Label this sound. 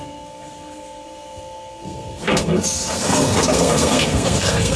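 water tap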